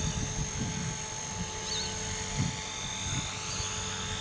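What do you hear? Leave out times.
Blade Fusion 360 RC helicopter with a 6S electric motor, running in flight: a steady high motor-and-gear whine over rotor wash.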